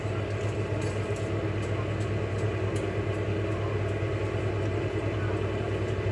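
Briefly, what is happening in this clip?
Cine film projector running: a steady, fast mechanical clatter from the film-advance mechanism over a constant low hum.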